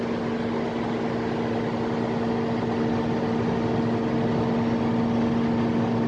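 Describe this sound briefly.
Large Mitsubishi diesel engine of a Kohler generator set running at a constant speed: a steady, even hum over a broad rushing noise that does not change.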